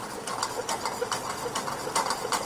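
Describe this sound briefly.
Mamod SP8 model steam engine running steadily, a rapid even beat of light clicks over a steady hiss of steam. It runs at just under 10 psi, where the safety valve is lifting.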